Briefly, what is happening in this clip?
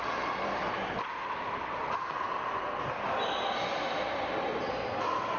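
Pickleball paddles striking a plastic ball.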